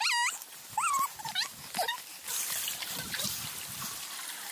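Dog whining and yipping: several short, high, wavering calls in the first two seconds, the first the loudest.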